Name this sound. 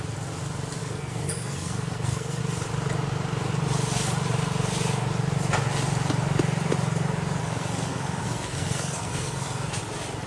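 vehicle engine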